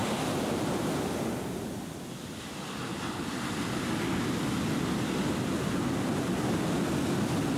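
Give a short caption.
Heavy surf breaking continuously on the beach and washing against the hull of a stranded wooden fishing boat.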